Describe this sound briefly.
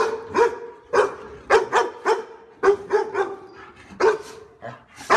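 Dogs barking in quick runs of short, loud barks. A long middle stretch is denser, with overlapping barks and yaps.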